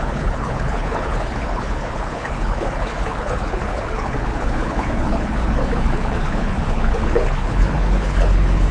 Utena, Lithuania, under the bridge
27 July, 12:20